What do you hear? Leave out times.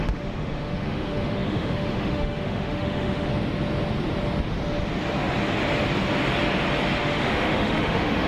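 Machinery of a corn ring snack pellet extrusion line running.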